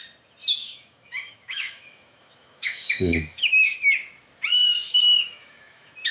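Oriental magpie-robin (kacer) calling: short, varied chirps and whistled notes in scattered bursts with brief gaps between them. A brief low voice-like sound about halfway through and a sharp click near the end.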